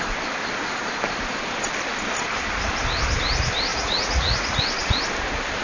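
A small bird calls a quick series of about seven short, rising chirps, around three a second, for about two seconds midway. Underneath runs a steady outdoor rushing hiss, with a few low thumps.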